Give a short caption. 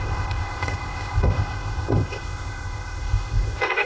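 Low rumble with two knocks as the phone is handled against clothing.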